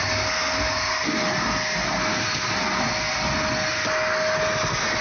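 Small corded vacuum cleaner running steadily with a constant whine, its wand nozzle being worked over a sanded plywood van floor to suck up dust.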